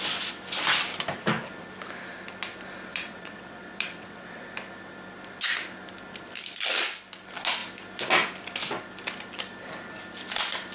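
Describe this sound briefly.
Strips of paper rustling and crinkling as they are handled and bent into a loop, with scattered light clicks and taps throughout.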